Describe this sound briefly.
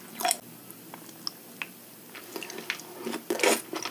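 Close-miked wet eating sounds of raw king crab: slurping and sucking meat from the legs, chewing and lip smacks, as a run of irregular sharp wet clicks.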